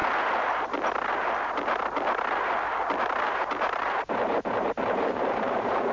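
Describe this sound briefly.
Tanks on the move.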